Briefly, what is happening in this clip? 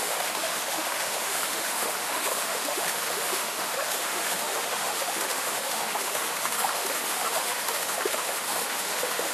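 Steady rushing, bubbling water noise picked up by a camera underwater in the sea.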